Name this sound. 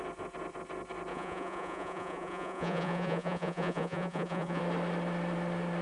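testing machine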